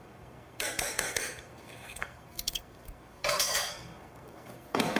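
A metal spoon clinks and scrapes against a small stainless-steel saucepan in several short bursts, stirring condensed milk into thickened cream.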